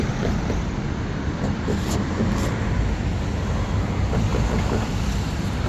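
Steady road traffic noise from cars driving along a multi-lane street, a low rumble of engines and tyres.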